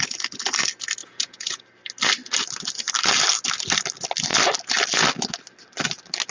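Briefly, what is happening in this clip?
A foil trading-card pack wrapper crinkling and tearing in the hands as it is opened, in a run of short, irregular crackles.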